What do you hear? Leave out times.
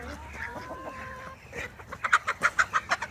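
Chickens clucking and squawking while being chased.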